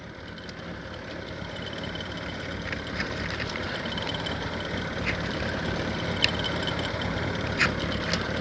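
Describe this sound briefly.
Fishing boat's engine running steadily at idle.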